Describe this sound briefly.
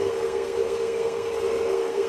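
MAFCO Metalmaster horizontal metal-cutting bandsaw running on its newly fitted replacement electric motor, with the blade sawing through a steel rectangular tube. It is a steady machine sound with one strong unchanging note.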